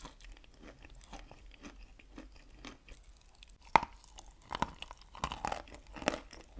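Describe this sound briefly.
Close-miked chewing of wet chalk coated in chalk crumbs: a dense run of crunching and wet mouth clicks.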